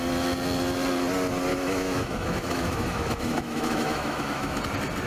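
Dirt bike engine running at a steady pitch under throttle, falling away for a couple of seconds around the middle and then picking up again, over a heavy rumble of wind on the microphone and rough trail.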